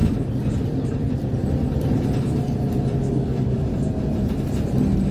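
City bus engine and tyre rumble heard from inside the passenger cabin while the bus is under way: a steady low drone.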